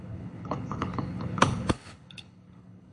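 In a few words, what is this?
metal parts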